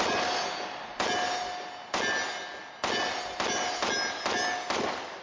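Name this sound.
pistol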